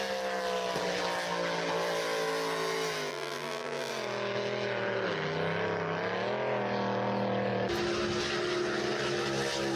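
Racing drag boat engines running hard at high speed. The pitch dips and climbs back about halfway through, and then the sound cuts abruptly to another engine note.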